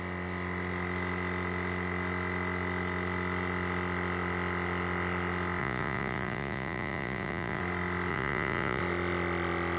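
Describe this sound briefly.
A twin-cylinder 300 W, 60 L/min portable air compressor running steadily as it inflates a car tyre from flat, a continuous motor-and-piston drone.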